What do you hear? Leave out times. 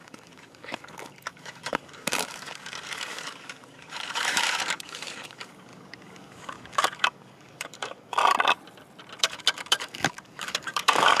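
Plastic toy trucks rolling and being pushed over rough pebbly concrete: irregular scraping and gritty crunching of the wheels, with plastic clicks and knocks from the toys and small bins being handled.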